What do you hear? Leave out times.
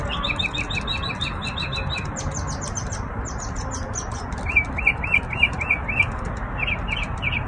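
Backyard songbirds singing.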